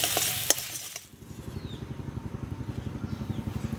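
Egg and onion sizzling in an iron wok, with a metal spatula scraping and clicking, for about a second and a half. Then it cuts off, and an engine runs steadily with a rapid, even chugging.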